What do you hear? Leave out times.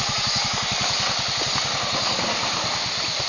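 Off-road motorcycle engine chugging at low revs, a rapid, even run of exhaust pulses.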